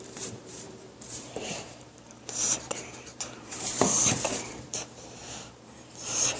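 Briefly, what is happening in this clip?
Pencil scratching on paper in short, irregular strokes, close to the microphone.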